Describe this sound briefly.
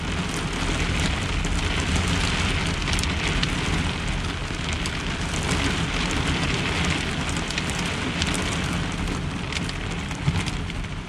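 Heavy rain pelting a pickup truck's camper shell, heard from inside under the shell, steady and loud, with a few sharp knocks scattered through.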